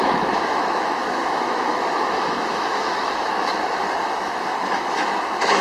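Steady outdoor rushing noise of wind and distant road traffic, with a brief faint rattle about five and a half seconds in.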